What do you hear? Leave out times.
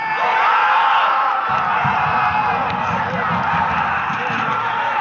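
Footballers shouting across the pitch, with a few sharp thuds of the ball being kicked.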